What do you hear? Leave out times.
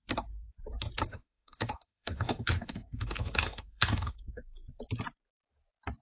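Computer keyboard typing in quick runs of keystrokes.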